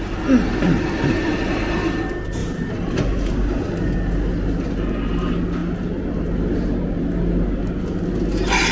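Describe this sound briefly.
Cafematic automatic drinks machine running as it prepares warm milk.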